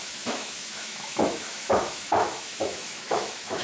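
Footsteps, about two a second, over a steady hiss.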